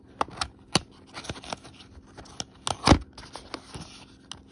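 Small white cardboard gift box being handled and opened: a run of sharp clicks and scrapes of fingers and nails on the card, with a louder knock about three seconds in.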